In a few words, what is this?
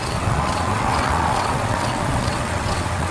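ambience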